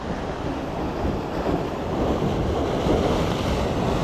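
Ocean waves washing steadily, with wind rumbling on the microphone; the surge swells slightly about three seconds in.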